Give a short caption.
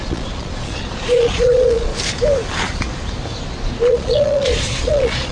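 Outdoor birdsong.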